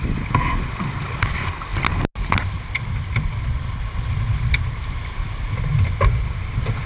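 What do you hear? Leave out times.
Wind buffeting the microphone and the rush of a sailing yacht moving through the water, with scattered sharp clicks and knocks from deck gear.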